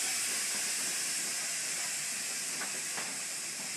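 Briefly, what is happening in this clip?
LNER A4 Pacific steam locomotive Bittern hissing loudly as steam escapes.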